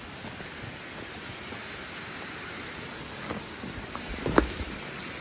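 Steady rushing hiss of flowing water from a nearby cascade or stream. A few light knocks come in the second half, with one sharp thump a little before the end.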